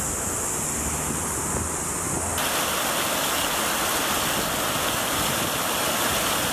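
Wind buffeting the microphone with a low rumble, then, about two seconds in, an abrupt change to the steady rush of a swollen, fast-flowing floodwater channel.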